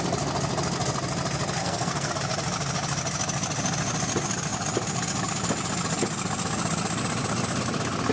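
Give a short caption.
Class 50 diesel locomotives with English Electric 16-cylinder engines working hard under power, a loud, steady engine sound.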